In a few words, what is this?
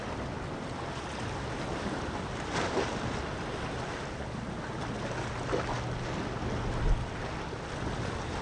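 ocean waves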